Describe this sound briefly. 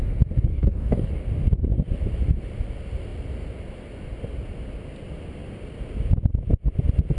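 Airflow buffeting the microphone of a harness-mounted camera during paraglider flight.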